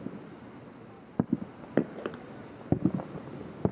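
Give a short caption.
Aerial fireworks shells bursting about two miles away: a steady series of low, dull booms, often in quick pairs, each trailing off in a short echo.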